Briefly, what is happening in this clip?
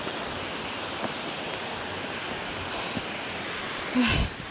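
Steady rushing outdoor noise of wind over the microphone.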